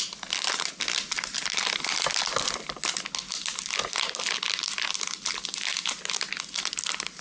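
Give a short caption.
A thin plastic bag of bath bomb powder crinkling and rustling continuously as hands squeeze and shake it empty into a bowl.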